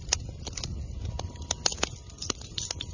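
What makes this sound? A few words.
fire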